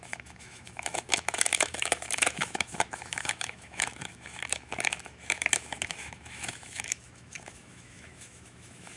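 Paper rustling and crinkling as small stacks of craft papers are handled and lifted out of a cardboard box. It is busy from about a second in until about seven seconds in, then dies down to faint handling.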